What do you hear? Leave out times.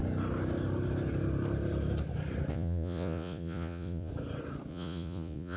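Motorbike engine running as it rides past on the road.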